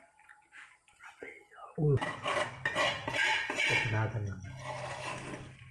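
Large steel tray clattering and scraping as hands knead a hot semolina and flour mixture in it. About two seconds in comes a run of loud metallic knocks lasting around two seconds, and a low hum starts with them and carries on.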